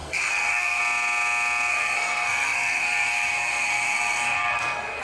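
Gymnasium scoreboard buzzer sounding one long, steady, harsh tone for about four and a half seconds, starting a little under half a second in. Crowd chatter picks back up as it stops.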